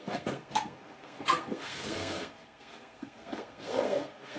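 A cardboard box being opened and handled by hand: a few sharp taps and clicks, then cardboard scraping and rubbing as the flap is pulled back and the contents slide against it.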